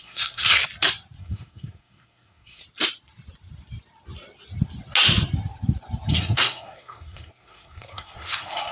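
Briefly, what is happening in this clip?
Irregular sharp knocks and clacks, single strikes spaced unevenly.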